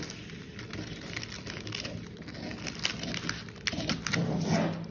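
Large tailor's scissors cutting through a thin sheet of pattern paper along a curved neckline: quick snipping clicks with paper crinkling. The sheet rustles louder as it is lifted and smoothed flat near the end.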